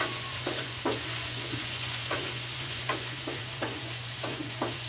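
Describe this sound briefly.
Garlic, ginger and onion sizzling in rendered chicken-skin fat in a metal wok, stirred with a wooden spatula that knocks and scrapes against the pan many times, irregularly. A steady low hum runs underneath.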